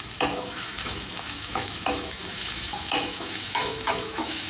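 A wooden spatula scrapes and knocks against a metal kadai as chopped vegetables are stir-fried, with a steady sizzle of hot oil underneath. There are about six irregular knocks.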